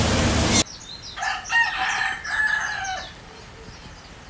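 A steady rushing noise cuts off abruptly about a second in, then a rooster crows once, a stepped call about two seconds long, with small birds chirping faintly.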